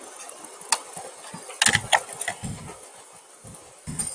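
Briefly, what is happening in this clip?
A handful of sharp clicks and knocks, some in quick clusters.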